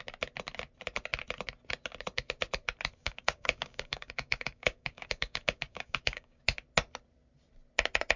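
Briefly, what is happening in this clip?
Fast, continuous typing on a GMK87 tenkeyless mechanical keyboard with stock Leobog Graywood V4 linear switches and Cherry-profile PBT keycaps, a pretty thocky sound with little spring ping.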